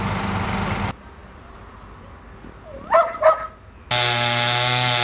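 A dog barks twice in quick succession. Before it, a small engine runs and cuts off suddenly about half a second in; after it, from about three and a half seconds in, an engine runs steadily.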